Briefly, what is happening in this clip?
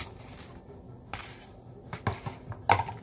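Hands handling food in a kitchen: soft rubbing and rustling of a paper towel and a plastic bowl, with scattered taps and knocks.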